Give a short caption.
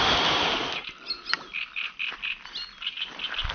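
Lakeside wildlife: frogs croaking and birds chirping in short repeated calls.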